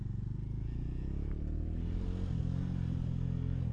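Bajaj Dominar motorcycle engine running at low speed under light throttle, its note rising a little about halfway through and then holding steady, with a hiss over it.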